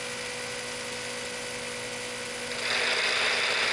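A steady low hum, then about three seconds in the Visible V8 model engine starts turning slowly and a louder, even rattly running sound comes in. The rattle is the dry cylinders and pistons on first start-up, which the builder expects to go away as lubricant works in.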